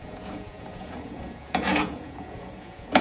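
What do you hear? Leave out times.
Metal tongs turning green beans in a nonstick frying pan: light clicks and scrapes against the pan.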